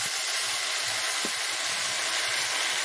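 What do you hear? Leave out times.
Soaked dried jujubes (kul) frying in hot mustard oil in a karahi, a steady sizzle as the wet fruit hits the oil.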